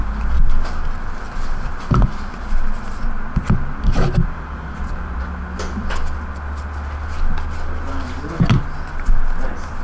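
Trading cards being handled on a table: a stack set down and cards thumbed through by hand, with about half a dozen sharp taps and card snaps spread through the handling.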